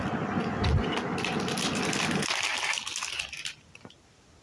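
Plastic packaging of party supplies and number candles crinkling faintly as a hand sorts through them, with small scattered clicks; it stops about three and a half seconds in.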